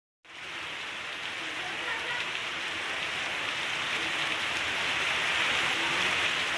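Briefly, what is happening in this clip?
Heavy rain pouring steadily on the street and roofs, a dense even hiss.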